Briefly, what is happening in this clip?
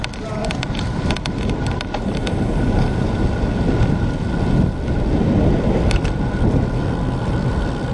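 Wind rushing over an action camera's microphone on a road bike at racing speed, with tyre and road noise.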